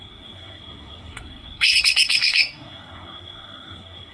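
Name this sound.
leafbird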